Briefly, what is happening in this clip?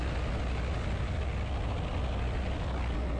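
Helicopter in flight heard from inside the open-door cabin: a steady low rotor thrum under a loud, even rush of wind and engine noise.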